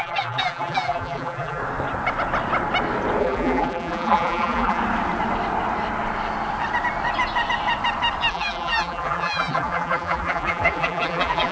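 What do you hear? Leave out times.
Common gallinules calling in rapid runs of short clucking, cackling notes, repeated again and again, during an aggressive encounter on the water. A steady low rumble sits underneath.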